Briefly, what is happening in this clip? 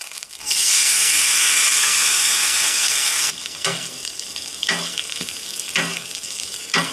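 Steak frying in a cast-iron skillet.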